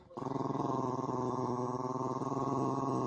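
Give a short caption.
Small dog growling in three long, steady growls.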